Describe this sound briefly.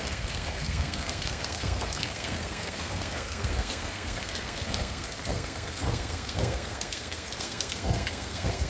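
Steady rain falling on garden plants and ground, with individual drops ticking through the hiss.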